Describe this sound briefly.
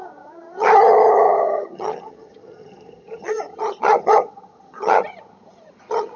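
A donkey braying in a long run of rapid, repeated calls.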